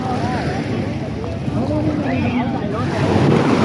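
Lakeside beach ambience: scattered voices of people in and around the water chattering over a steady wash of noise. Near the end a louder rush of noise swells.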